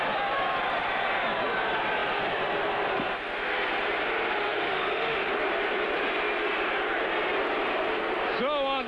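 Steady stadium crowd noise, many voices blended into one even din. A man's voice comes through clearly near the end.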